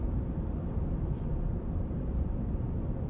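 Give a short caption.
Steady cabin noise of a Boeing 787-9 airliner in flight: a constant low rush of airflow and engine noise, with a faint steady hum through it.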